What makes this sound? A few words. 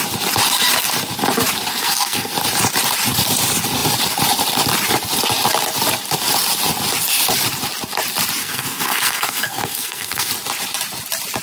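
bubble wrap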